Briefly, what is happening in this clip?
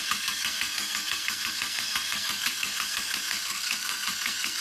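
Small DC motor spinning the eccentric rotor of a homemade wooden centrifugal-drive cart, shaking it along the table.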